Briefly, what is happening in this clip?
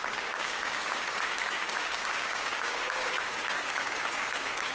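Audience applauding.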